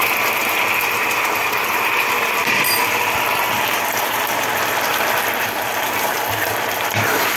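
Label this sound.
simmering sauce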